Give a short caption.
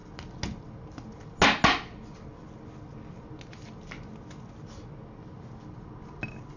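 Trading cards in hard plastic holders being handled and set on display stands.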